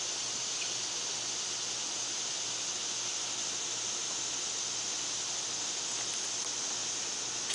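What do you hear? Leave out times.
Pileated woodpecker pecking at a wire suet cage.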